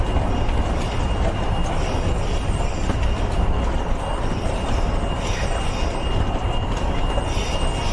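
Steady low rumbling noise with an even level throughout, over a faint, constant high-pitched whine.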